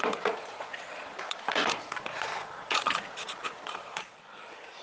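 Handling noise of a camera being put down on a stovetop: a series of sharp clicks and knocks, dying away about four seconds in, with one last click near the end.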